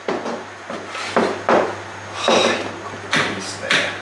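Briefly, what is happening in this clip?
Irregular knocks, clicks and rustling from electrical cable and tools being handled and fitted at a wall-mounted distribution panel, over a faint steady low hum.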